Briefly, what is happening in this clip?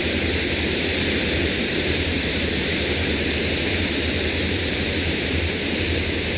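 Steady rushing of water pouring over the dam spillway, with a low rumble underneath.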